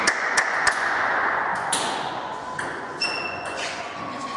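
Table tennis ball bouncing: three quick clicks in the first second, then two more single clicks later, over steady hall noise.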